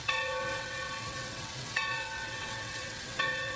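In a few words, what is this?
steam locomotive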